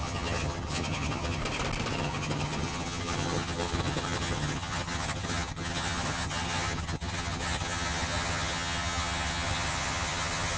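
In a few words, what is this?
diesel engine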